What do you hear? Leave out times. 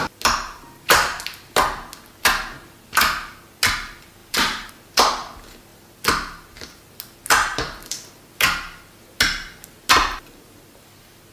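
Clear pink shampoo-and-toothpaste slime being squeezed, stretched and poked by hand, making wet clicks and pops.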